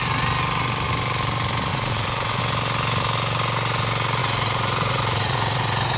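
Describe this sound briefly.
Single-cylinder diesel engine of a two-wheel walking tractor (power tiller) running steadily as it pulls a loaded trailer cart.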